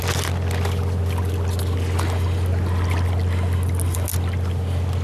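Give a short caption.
Small waves gently lapping and trickling against shoreline rocks.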